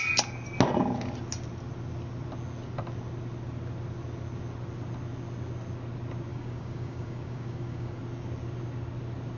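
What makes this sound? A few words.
solder pump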